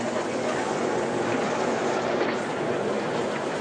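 Small kiddie-ride train running along, giving a steady, even mechanical noise without pauses.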